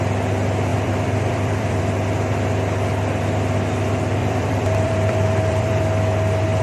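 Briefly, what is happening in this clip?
Steady machine hum, like a fan or room appliance.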